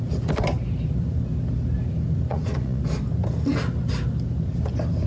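Steady low hum with a sharp knock about half a second in, then a few light taps and rustles.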